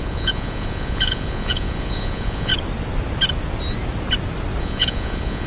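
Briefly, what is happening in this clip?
Newly hatched killdeer chicks peeping faintly under the brooding parent.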